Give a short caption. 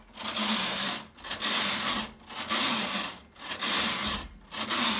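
Brother KH-881 punchcard knitting machine.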